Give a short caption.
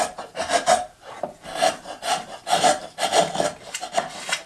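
Hand carving of a wooden boat hull.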